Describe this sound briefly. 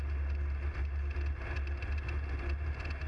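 Ultralight aircraft's engine running under heavy wind rumble on the open-cockpit microphone during the landing approach and touchdown, steady and unbroken.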